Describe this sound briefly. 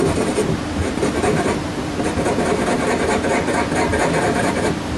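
Graphite pencil hatching on drawing paper: faint, quick back-and-forth strokes in several runs, with short pauses between.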